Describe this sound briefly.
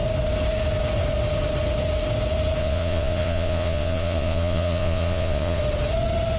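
FPV quadcopter on 4-inch props flying at a distance.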